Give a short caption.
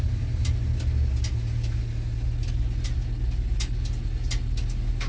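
Motor vehicle engine running under way: a steady low rumble with scattered knocks and rattles.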